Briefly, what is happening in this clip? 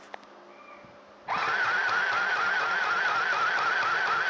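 Mini electric sewing machine running and stitching fabric.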